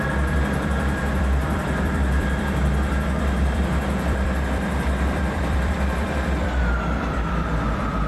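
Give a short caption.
Passenger train running at a station platform.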